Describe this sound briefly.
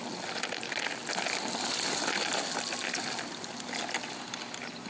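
A child's small bicycle rolling through shallow puddles on asphalt.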